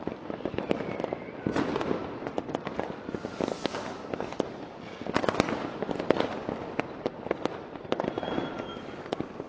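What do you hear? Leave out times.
Fireworks display: aerial shells bursting in frequent bangs and crackles.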